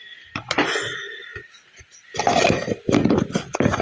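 Hands handling skincare items close to the microphone: quiet at first, then a quick string of clicks and rustles from about halfway through.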